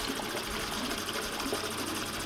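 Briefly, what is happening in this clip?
Tap water running into an aluminium pot of raw rice during rinsing.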